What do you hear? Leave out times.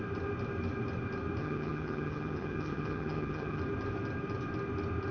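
Chinese-made diesel air heater running: a steady whirring hum from its blower fan and combustion chamber, with several steady tones and a faint regular ticking from the fuel pump.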